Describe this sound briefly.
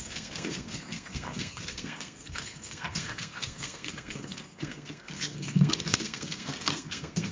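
Small dogs whining and whimpering, eager to be fed, over a run of short sharp clicks and taps.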